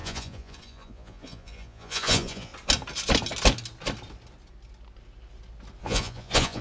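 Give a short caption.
Irregular metallic knocks, clanks and rattles from the sheet-metal cooktop and burner pans of an electric stove as its wiring is pulled and tugged free by hand.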